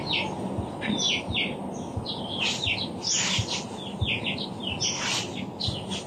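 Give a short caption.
Small birds chirping in short, high notes throughout.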